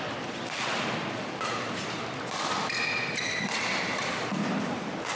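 Badminton rally: rackets striking the shuttlecock in sharp cracks about once a second, with a short squeak of shoes on the court floor near the middle, over a steady murmur from the arena crowd.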